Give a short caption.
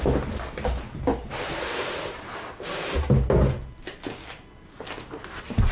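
Packaging being handled as a box is unpacked by hand.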